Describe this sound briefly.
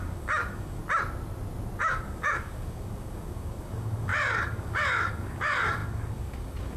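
Corvid calling.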